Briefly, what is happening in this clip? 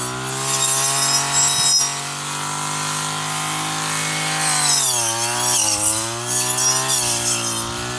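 Shoulder-slung petrol brush cutter running at high revs, its engine pitch dipping and recovering again and again as the blade takes load cutting through tall, thick grass, with the hiss and swish of the cut grass over it.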